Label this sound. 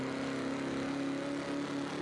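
diesel truck engine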